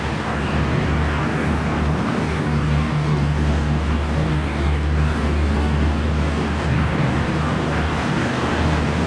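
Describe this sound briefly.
Steady road traffic on a busy multi-lane road, with a heavy low engine rumble.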